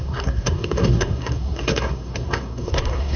Sound effects > Other mechanisms, engines, machines
MECHMisc-Samsung Galaxy Smartphone, MCU Car Jack, Raise, Lower Nicholas Judy TDC
A car jack raising, then lower.
car, foley, jack, lower, Phone-recording, raise